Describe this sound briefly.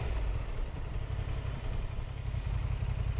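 Honda Transalp 750's parallel-twin engine running under the rider while riding slowly through town streets.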